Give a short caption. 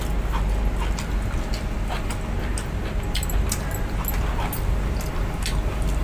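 Close-up mouth sounds of someone eating by hand: chewing fried potato and pointed gourd, with scattered short wet clicks and smacks.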